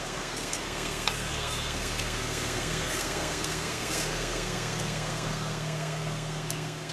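A steady low mechanical hum, growing a little louder in the middle and easing off near the end, with a few faint clicks of chopsticks against a bowl.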